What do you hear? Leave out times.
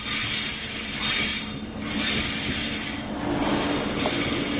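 Korail 361000-series electric commuter train running into the station, its wheels squealing and rumbling on the rails, with a few rail-joint clacks.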